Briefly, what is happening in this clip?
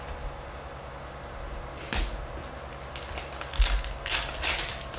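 Handling noises at a table.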